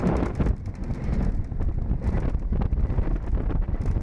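Roller coaster train running along its track, with a steady low rumble, rapid clattering of the wheels and heavy wind buffeting the microphone.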